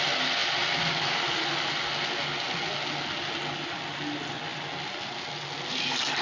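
Batter-coated balls deep-frying in hot oil in a kadai, sizzling steadily. The sizzle flares up as each new ball is dropped in, at the start and again about five and a half seconds in.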